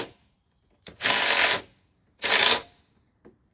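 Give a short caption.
Cordless impact driver hammering in short bursts, about four of them with pauses between, as it drives in the Jeep ZJ fog light's mounting screw.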